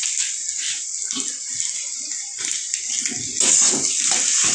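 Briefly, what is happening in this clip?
Boiled potatoes and spices frying in oil in a kadai, a steady sizzle, with a metal spatula scraping and knocking against the pan as the potatoes are mashed and stirred.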